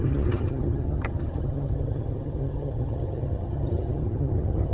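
Road and engine noise inside a vehicle driving at motorway speed: a steady low rumble of tyres and drivetrain, with a few faint ticks.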